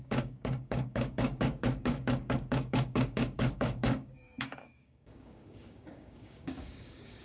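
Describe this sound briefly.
Cobbler's hammer striking a freshly glued stacked leather heel on a shoe held in the hand, tapping it down to bond it to the sole.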